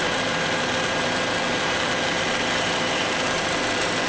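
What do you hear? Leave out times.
Tour helicopter in flight: a steady, loud mix of rotor and turbine engine noise with constant whining tones running through it.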